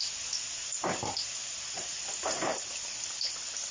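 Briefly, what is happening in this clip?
Oil sizzling in a frying pan: saba bananas frying, with a plastic spatula knocking and scraping against the pan.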